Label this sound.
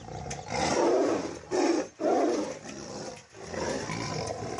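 tiger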